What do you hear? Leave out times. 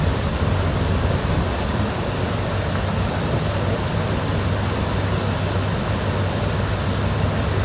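Small waterfall cascading down rock ledges into a lake: a steady hiss of falling and splashing water.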